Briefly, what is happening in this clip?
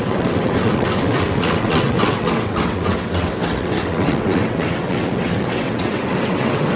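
Freight cars of a mixed freight train rolling past.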